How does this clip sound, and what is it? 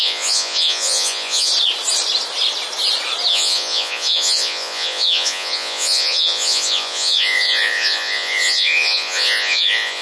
birds in my garden and neighbourhood
spring, birds, bird, nature, birdsong, field-recording